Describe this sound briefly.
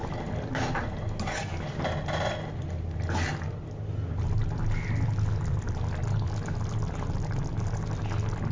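Metal spoon stirring a thin, wet potato bhaji in a kadhai.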